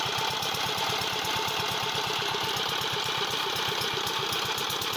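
Small single-cylinder diesel engine of a water pump set running steadily, with a fast, even firing beat.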